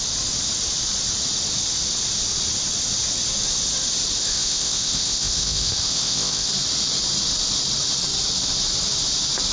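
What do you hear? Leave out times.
Steady, high-pitched chorus of insects droning without a break.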